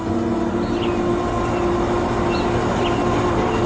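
A steady low hum of several held tones, with a few faint short bird-like chirps.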